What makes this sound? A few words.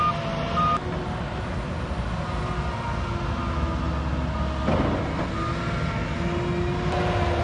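skid steer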